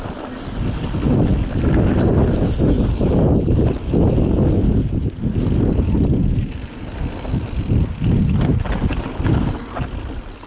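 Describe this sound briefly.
Wind rushing over a GoPro's microphone and knobby tyres rolling on a packed-dirt trail as a mountain bike descends at speed, with a few sharp clicks and rattles from the bike.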